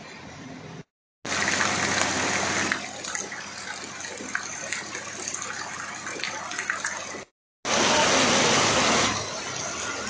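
Heavy rain and running floodwater: a steady rushing hiss with a scattered patter of drops, cutting out dead twice for a moment between clips.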